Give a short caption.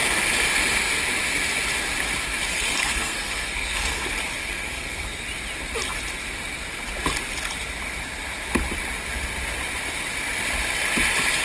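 Rushing river water splashing around a kayak as it runs shallow rapids, a steady rush with a few knocks.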